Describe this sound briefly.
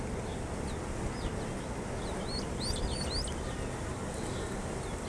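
Open-air ambience.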